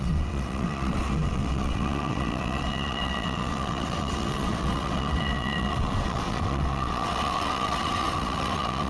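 Ride noise inside a moving tram: a steady rumble of the wheels on the rails under a constant hum, with two faint high squeals about two and a half and five seconds in.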